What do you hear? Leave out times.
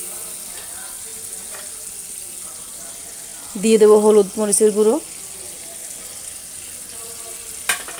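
Ginger-garlic-onion paste with cumin and bay leaf sizzling steadily in hot oil in a kadai as the masala is fried and stirred with a spatula.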